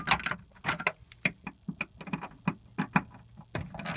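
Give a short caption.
Hand ratchet wrench clicking in a steady run of quick clicks as its handle is swung back and forth, loosening a seatbelt buckle anchor bolt through a socket and extension.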